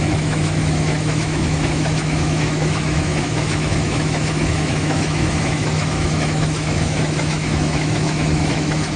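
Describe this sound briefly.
Semi-automatic paper bag making machine running steadily: a constant low hum under a continuous hiss and rapid mechanical clatter from its rollers and feed.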